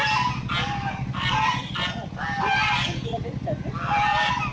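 Geese honking: four loud calls, each under a second long, spaced a little over a second apart, over a steady low hum.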